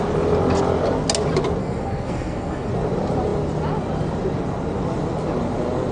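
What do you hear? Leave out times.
Busy street ambience: indistinct voices of passers-by over a steady low traffic rumble.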